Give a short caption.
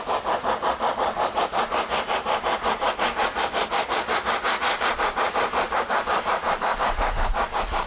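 Steam rack locomotive H 2/3 No. 5, built 1894, working uphill while pushing its coach.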